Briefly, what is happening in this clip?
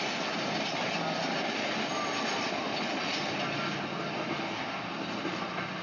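Diesel-hauled express passenger train passing at speed.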